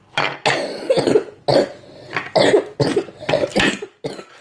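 Homemade slime squelching and popping as it is squeezed and pulled in the hands, in a string of short, irregular squelches.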